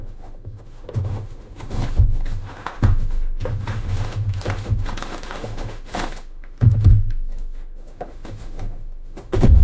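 Hands handling a trading-card box and its plastic packaging: irregular crinkling and rustling, with a sharp knock about seven seconds in and another near the end as things are set down on the table.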